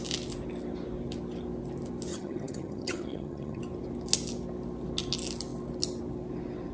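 Cooked shrimp being peeled by hand: faint, scattered crackles and clicks of shell breaking and pulling away.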